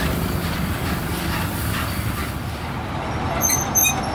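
Steam-hauled passenger train of coaches rolling past a station platform with a steady rumble, and a faint regular beat that fades out about halfway through. Two brief sharp knocks come about three and a half seconds in.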